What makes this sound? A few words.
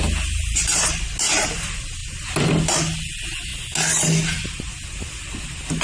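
stirring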